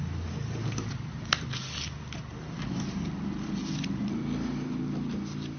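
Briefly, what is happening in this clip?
Green card paper being folded and creased by hand: faint rustles and soft taps.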